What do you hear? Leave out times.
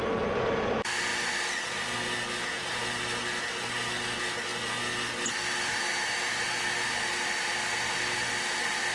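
Metal lathe taking a turning pass on a steel bar with a carbide insert: steady machine running and cutting noise.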